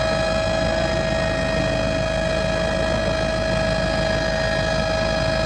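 Helicopter running steadily, heard from on board: a constant whine over a low rumble.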